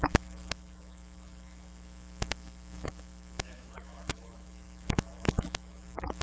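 Steady electrical mains hum with scattered light clicks and taps. The hum cuts off abruptly near the end.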